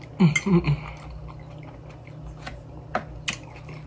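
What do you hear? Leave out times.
A person chewing a mouthful of soft food close to the microphone, with faint wet mouth clicks and smacks.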